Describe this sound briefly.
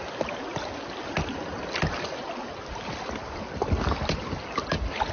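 Hatchet chopping at a deer's leg bone: five sharp, unevenly spaced chops over the steady rush of a shallow creek.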